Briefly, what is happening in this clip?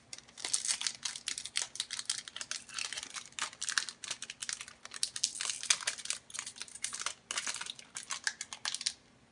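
Foil wrapper of a hockey card pack crinkling and tearing as it is opened by hand, in dense quick crackles.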